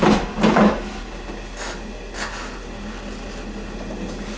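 Kitchenware knocking and clattering twice in the first second as dishes and utensils are handled, then a quieter stretch with a faint steady hum and a couple of light taps.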